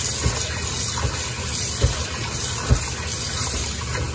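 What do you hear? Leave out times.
Tap water running into a glass bowl of mung beans in a stainless steel sink as they are rinsed and the water is tipped out, stopping briefly a couple of times.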